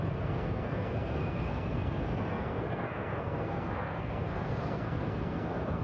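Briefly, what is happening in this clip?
Boeing 737-800 airliner's CFM56-7B jet engines during landing and rollout on the runway: a steady, loud jet noise with a few faint high whining tones running through it.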